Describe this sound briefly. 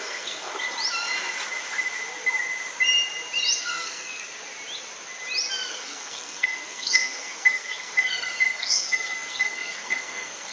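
Forest ambience: many birds giving short, rising chirps, overlapping throughout, over a steady high insect buzz.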